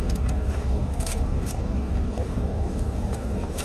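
Steady low rumble of a slowly moving vehicle, with a few light clicks about a second in and again near the end.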